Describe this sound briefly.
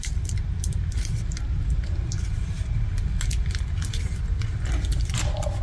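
Scattered light clicks and small rattles from handling the opened plastic router and its battery wires, over a steady low hum.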